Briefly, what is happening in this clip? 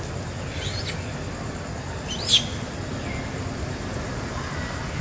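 Outdoor forest ambience.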